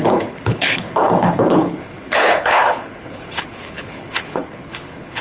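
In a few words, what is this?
potato sticks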